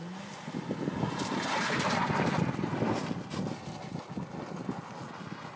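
Mazda RX-8's rotary engine revving up briefly at the start, then a loud rushing, crackling noise that swells for a couple of seconds and slowly fades as the car slides sideways on the ice.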